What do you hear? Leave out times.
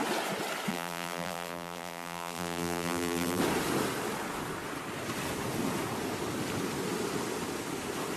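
Small sea waves breaking and washing onto the shore: a steady surf hiss that swells and eases.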